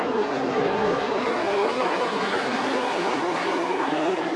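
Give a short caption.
A field of dirt-track race trucks racing, several engines running hard at once in a loud, steady drone with no let-up.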